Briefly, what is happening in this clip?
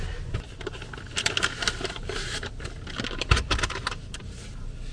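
Clothing rustling and a tissue packet crinkling as a tissue is pulled out and used, in a small enclosed space.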